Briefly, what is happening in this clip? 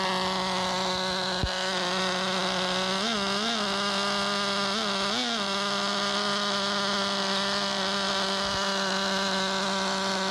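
Tiny .07 nitro glow engine in a Losi Mini 8ight RC truck running at a steady, high-pitched idle.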